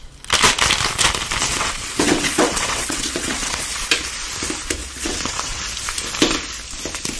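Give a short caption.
Hands crushing and crumbling glitter-covered soap pieces: a loud, dense crackling crunch, broken by a few brief pauses.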